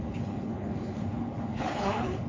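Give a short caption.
Interior noise of a Class 345 electric train under way: a steady rumble of wheels on rail with a steady hum from the traction and onboard equipment.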